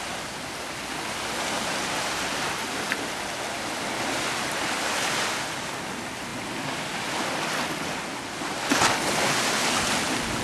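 Small ocean waves washing onto a sandy shore and against a stone seawall, a steady surging wash that swells and eases. Wind buffets the microphone, with a sharp loud gust about three-quarters of the way through.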